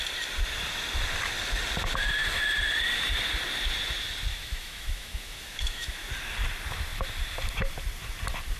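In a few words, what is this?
footsteps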